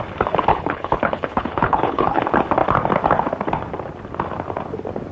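Hoofbeats of two horses galloping away on a dirt track, a rapid, irregular clatter. It is loudest in the middle, fades, and then stops abruptly near the end.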